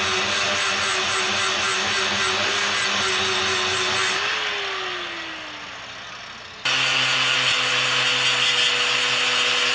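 Corded angle grinder with a flap disc sanding down the wooden axe haft with a steady whine, then switched off about four seconds in and winding down. About six and a half seconds in it starts again, grinding the end of a steel languette strip with a higher, hissier sound.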